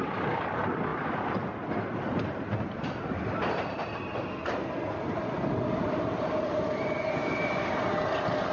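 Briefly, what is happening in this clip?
Roller coaster train rolling along its steel track, with steady wheel rumble and rattle.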